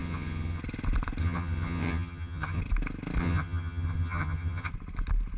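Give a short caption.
Dirt bike engine ridden hard over rough trail, heard from the rider's helmet camera: it revs up and drops back again and again.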